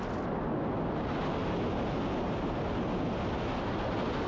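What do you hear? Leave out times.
Soyuz-2.1b rocket lifting off with its engines firing: a steady, dense rushing noise with a deep rumble underneath, holding the same level throughout.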